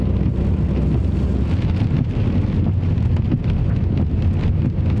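Steady low rumble of a car's engine and tyres, heard from inside the cabin while driving on a rain-wet road.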